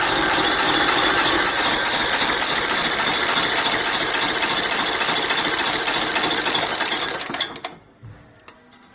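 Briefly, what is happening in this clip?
Old Scania diesel engine running with a steady, fast mechanical clatter.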